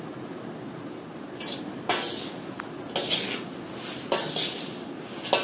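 Steel spoon clattering and scraping against a large steel bowl as cut raw mango pieces are tossed with dry spice mix. The strokes come four times, about a second apart, starting about two seconds in.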